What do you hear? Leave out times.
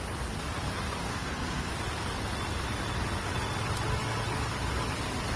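Heavy rain pouring steadily on a flooded road, with cars driving through the standing water.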